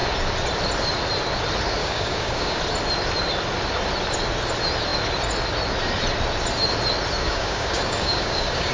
Soundscapes > Nature
Beginning of March
See: that what happens if you don´t keep your recording diary up-to-date. So what I can tell you is, that the recording was done on the 5th of March 2023 (roll on springtime) and that it might have been a flock of waxwings. Sony PCM-D50
birdsong, field-recording, march, spring, waxwings